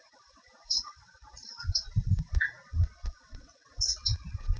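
Computer mouse clicking: a few sharp, light clicks mixed with dull low thumps, busiest from about one and a half seconds in and loudest near the end.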